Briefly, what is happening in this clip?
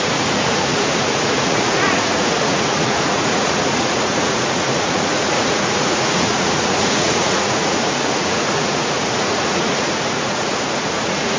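Ocean surf breaking on rocks and washing over a rocky shore, a steady rushing wash of noise.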